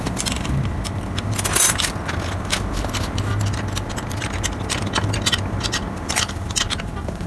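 Small metallic clicks and rattles of a children's bicycle handlebar and its stem being handled and fitted, with one sharper clack about one and a half seconds in, over a steady low hum.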